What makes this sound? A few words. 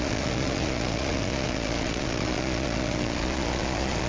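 machinery hum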